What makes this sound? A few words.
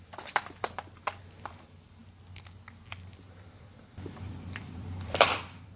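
handling noise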